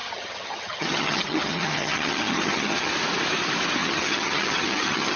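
Stream water rushing over rocks, a steady hiss-like noise that grows fuller and louder just over half a second in.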